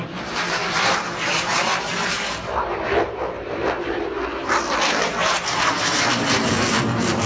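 Jet engine noise from a Blue Angels F/A-18 flying overhead, a steady loud rush.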